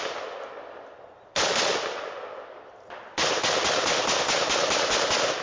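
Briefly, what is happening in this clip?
Rifle gunfire.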